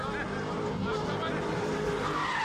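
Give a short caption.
BMW E30 'box' being spun.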